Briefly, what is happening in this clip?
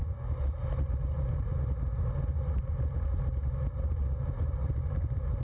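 Wind buffeting the microphone of a handlebar-mounted camera on a road bike riding along at speed: a loud, steady low rumble.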